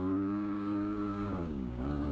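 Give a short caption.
Honda CRF250RX's single-cylinder four-stroke engine pulling hard up a dirt trail. Its revs hold steady.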